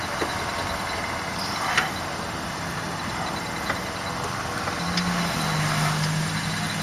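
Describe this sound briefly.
Sharp metal clicks and knocks from a socket and breaker bar on a rear brake caliper bolt.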